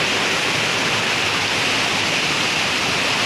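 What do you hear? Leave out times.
Mountain stream rushing and splashing over boulders at the foot of a waterfall: a steady, unbroken rush of water.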